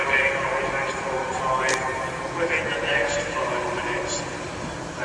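Class 442 electric multiple unit pulling away from the platform, with a station public-address announcement over it and a sharp click about one and a half seconds in.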